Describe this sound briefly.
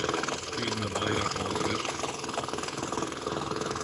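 Scroll saw running steadily, its fine 2/0 blade cutting puzzle interlocks in 1/4-inch Finnish birch plywood.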